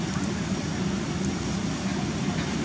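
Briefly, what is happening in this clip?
Steady low outdoor rumble with no clear events.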